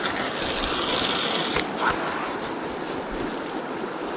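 River water rushing steadily over rocks, with a brief sharp click just under two seconds in.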